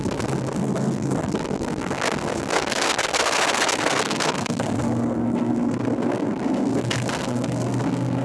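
Motorcycle engine running steadily at highway speed, with wind rushing over the microphone that grows loudest about three seconds in.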